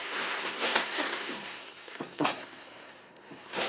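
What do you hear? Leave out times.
Rustling and crinkling of packaging being handled, uneven.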